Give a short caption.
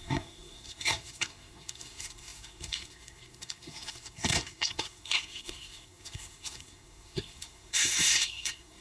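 Cast-metal air compressor pump parts being handled and fitted together by gloved hands.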